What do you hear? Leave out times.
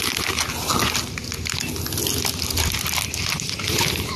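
Irregular crackling and rustling of a palm frond's leaves and stem being handled and gripped while a scarecrow is set up in a flooded rice paddy.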